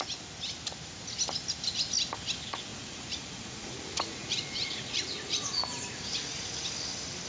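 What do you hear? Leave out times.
Hatchet chopping into a cedar branch on a wooden chopping block.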